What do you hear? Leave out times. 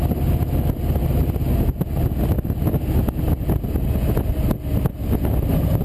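Motorcycle engine running steadily at cruising speed on the road, with wind rushing over the bike-mounted microphone; the engine note drifts gently up and down with no sharp revving.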